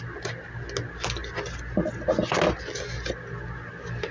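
Paper banknotes and a cash-envelope binder being handled: light rustling and small clicks, with one louder crackle about two and a half seconds in.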